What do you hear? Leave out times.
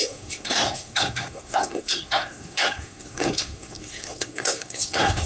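Wire whisk clicking and tapping against a glass mixing bowl as pancake batter is whisked by hand: faint, irregular ticks.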